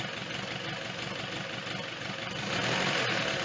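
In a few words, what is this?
car engine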